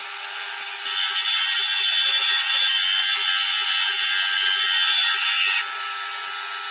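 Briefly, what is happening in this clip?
Wood lathe running, with a hand-held tool pressed against a spinning celery wood pen blank on a mandrel.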